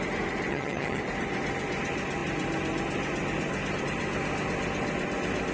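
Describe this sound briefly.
Bus engine running steadily with road noise, heard from inside the cab as the bus drives along the highway.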